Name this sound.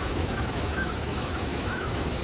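cicadas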